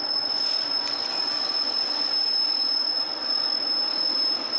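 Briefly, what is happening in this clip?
Diesel-hauled freight train crossing a steel trestle.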